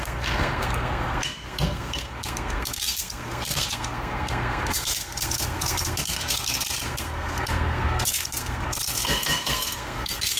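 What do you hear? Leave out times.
Metal utensil stirring shredded hash browns in a glass mixing bowl, with rapid irregular clinks and scrapes against the glass and the soft rustle of the moist potato shreds. A low steady hum runs underneath.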